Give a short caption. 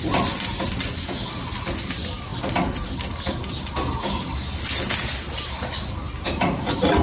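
A bunch of keys jangling, with irregular light metallic clicks and clinks against a coin-operated washing machine's metal coin box as its lock is worked open.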